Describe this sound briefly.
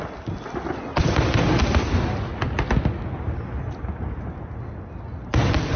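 Fireworks display going off.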